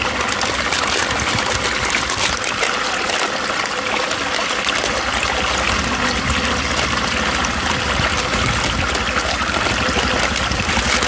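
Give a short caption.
Water swirling steadily in a whirlpool vortex, with scattered short clicks and crackles throughout.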